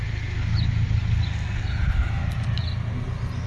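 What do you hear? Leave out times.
Outdoor ambience of small birds chirping in the trees.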